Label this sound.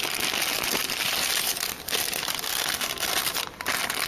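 plastic wrapper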